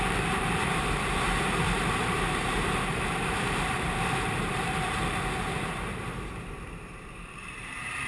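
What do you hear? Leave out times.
Wind rushing over the microphone of a moving motorcycle, with the TVS Apache RTR 180's single-cylinder engine running underneath.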